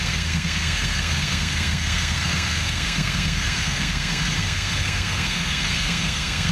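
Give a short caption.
Stearman biplane's radial engine and propeller running, with heavy wind rush over the wing-mounted microphone, through approach, touchdown and rollout on the runway.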